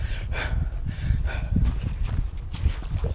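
Hiker's footsteps on a rocky trail during a steep climb, over a steady low rumble of wind on the microphone.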